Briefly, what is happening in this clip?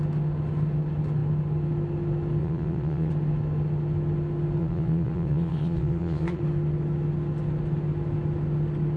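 Airliner cabin noise during taxi, heard from inside the cabin: the jet engines at low taxi thrust give a steady drone with two constant low tones over a low rumble.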